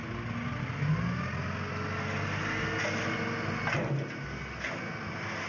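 Light dump truck's diesel engine running under load as the loaded bed is tipped, with a few rising and falling tones in the noise.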